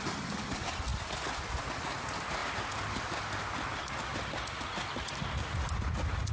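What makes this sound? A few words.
horse hooves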